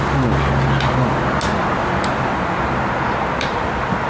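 A ball-end screwdriver working a small screw loose on a model engine: a few short, light clicks spaced about half a second to a second apart, over steady background noise with a low hum in the first second.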